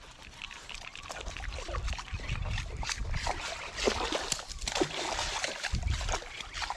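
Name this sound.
fishing reel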